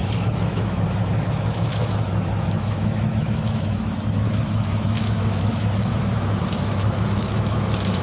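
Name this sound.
diesel engine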